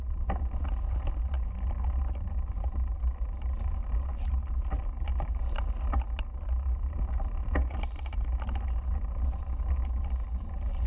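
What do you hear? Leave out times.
Mountain bike riding fast over a rough dirt trail: a steady low rumble of wind and buffeting on the camera's microphone.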